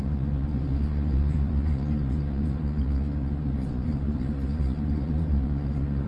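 A steady low background hum with a few even tones in it, unchanging throughout.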